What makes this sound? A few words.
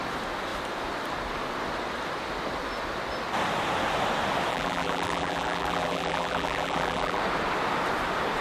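river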